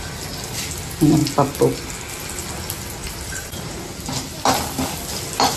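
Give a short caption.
Hot oil sizzling in an aluminium wok.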